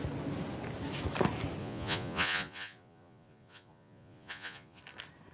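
3x3 Rubik's speed cube being turned fast during a solve: the plastic layers click and clack in quick bursts.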